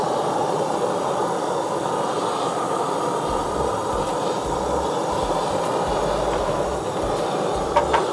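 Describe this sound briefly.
Handheld searing torch firing at full flame, a steady rushing roar of burning gas.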